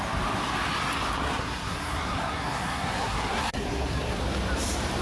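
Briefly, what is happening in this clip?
Street ambience: road traffic rumbling steadily along a city street, cut short by brief breaks where clips are joined.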